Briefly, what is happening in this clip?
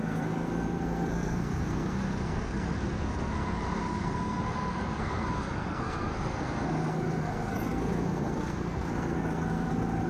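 Indoor racing go-kart's motor running hard on board, its pitch rising and falling with speed through the laps.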